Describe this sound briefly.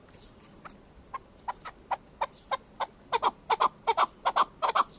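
Caged chukar partridge calling: a few short notes.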